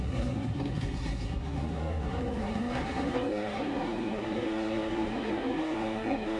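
BMW 525i E34's 2.5-litre M50 inline-six heard from inside the cabin, accelerating hard: after a low rumble its pitch climbs about two and a half seconds in, then holds high and steady, dipping briefly near the end.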